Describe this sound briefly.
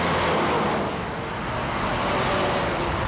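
Busy multi-lane freeway traffic: a steady rush of tyre and engine noise from many cars, swelling and easing a little as vehicles pass.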